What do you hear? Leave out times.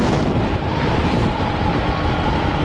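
Wind buffeting the microphone and a motorcycle running at road speed, a steady rushing noise.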